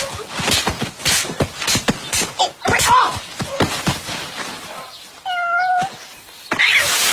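A quick run of thuds and slaps from a physical scuffle, about three or four a second, with a brief shout in among them. About five and a half seconds in comes a single short high cry, held for about half a second, and then a couple more thuds near the end.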